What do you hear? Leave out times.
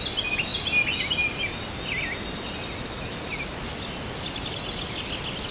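Songbirds chirping and singing in many short, repeated phrases, over a steady thin high-pitched tone.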